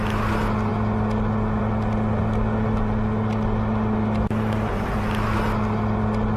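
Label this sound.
car engine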